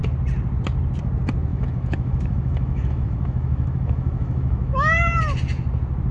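A cat meows once, about five seconds in: one short call that rises and falls in pitch. Underneath there is a steady low hum and a few scattered light clicks.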